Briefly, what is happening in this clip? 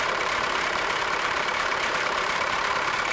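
MTZ-80 tractor's D-240 four-cylinder diesel idling steadily, heard close up from the engine bay.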